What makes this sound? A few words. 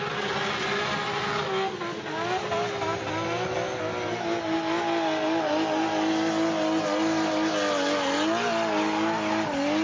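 drift car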